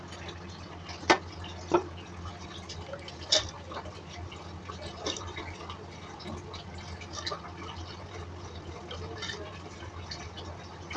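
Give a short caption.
Hands washing split lentils (dal) in a bowl of water: water sloshing and splashing as the grains are rubbed and stirred, with many small clicks and a few sharper splashes.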